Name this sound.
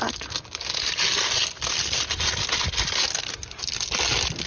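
rustling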